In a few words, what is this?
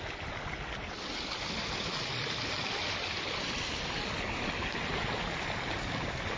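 weir water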